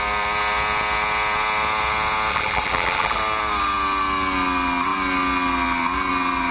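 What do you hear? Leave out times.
Ducati Panigale V4's V4 engine at racing revs.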